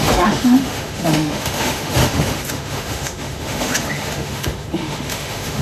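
Someone eating a piece of dark chocolate: soft chewing and mouth sounds with a few short hums, and the occasional crinkle of the foil chocolate wrapper.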